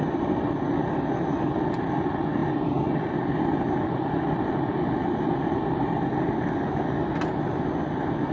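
Electric blower forcing air through a duct into a charcoal-fired melting furnace: a steady, even rushing drone. A couple of faint clicks sound in the last few seconds.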